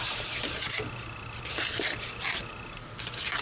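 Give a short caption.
Old paper cards and envelopes handled by hand: irregular rustling, sliding and light flicks of paper against the pile, over a steady low hum.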